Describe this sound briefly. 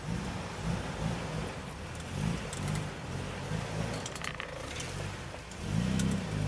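Jeep Wrangler TJ's engine running at low revs, revved up and eased off again and again in short swells as the rock-crawler inches over boulders.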